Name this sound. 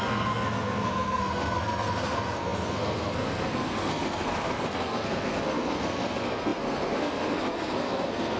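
freight train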